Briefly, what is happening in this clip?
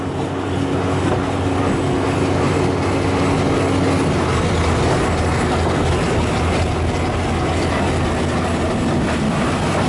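The Botchan Ressha replica locomotive's diesel engine runs steadily as the train moves.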